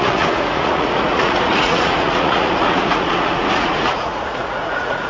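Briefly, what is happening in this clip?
Manchester Metrolink T68 trams in service: a traction motor whine rises in pitch as a tram pulls away.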